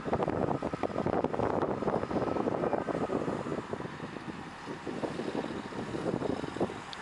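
Gusty wind rumbling and buffeting on the microphone, easing about halfway through, over a Great Western Railway Turbo diesel multiple unit running slowly into the platform.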